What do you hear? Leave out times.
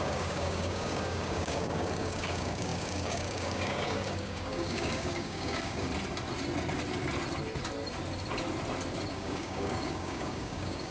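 Homemade electric lawn tractor driving with a front plow blade pushing gravel: the electric drive running, gravel crunching and scraping under the blade and tyres, with frequent clicks and rattles and a couple of sharp knocks.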